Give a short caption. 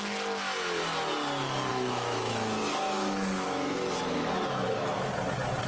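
Turbocharged diesel engine with straight exhaust stacks, held at high revs.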